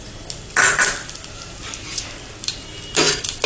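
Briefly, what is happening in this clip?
A metal spoon scraping and knocking against a frying pan as cumin and fennel seeds are stirred in hot oil, with a faint sizzle underneath. The strokes come irregularly.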